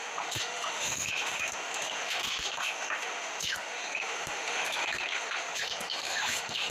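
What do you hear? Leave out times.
Wet mukbang eating sounds: biting into and chewing a sauce-glazed fried chicken drumstick coated in cheese sauce, with sticky lip smacks and many small irregular clicks throughout.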